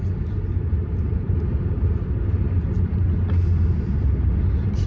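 Steady low rumble of a car driving on the road, heard from inside the cabin.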